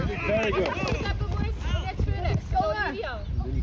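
Several voices of children and adults calling out over a football pitch, overlapping. A few sharp knocks of a football being kicked cut through, the loudest about two and a half seconds in.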